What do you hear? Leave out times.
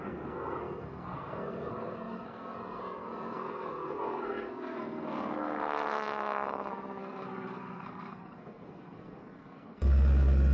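A radio-controlled model aircraft's propeller engine flies past.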